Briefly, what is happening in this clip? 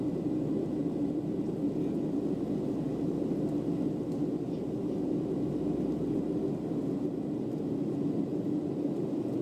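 Steady cabin noise of a Boeing 737-700 in flight, heard from a window seat over the wing: the drone of its CFM56-7B turbofan engines mixed with airflow, with a faint steady high whine.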